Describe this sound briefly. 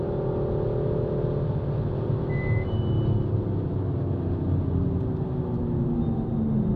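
BMW car engine heard from inside the cabin under hard acceleration.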